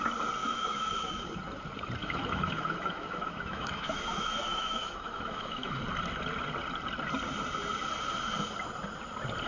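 Underwater sound of a scuba diver breathing through a regulator: a rush of exhaled bubbles comes and goes about three times, every few seconds, over a steady hiss.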